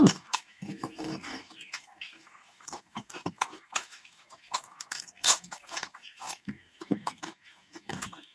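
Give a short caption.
Close-up chewing and crunching of a crisp papad and rice eaten by hand.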